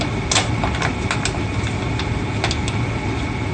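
Light, irregular plastic clicks and taps from a plastic food tub of minced chicken being handled, the loudest under half a second in, over a steady low hum.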